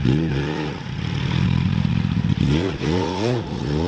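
Sport motorcycle engine revved in quick blips. The pitch jumps up and falls back several times near the start and again through the second half, with a steadier run in between.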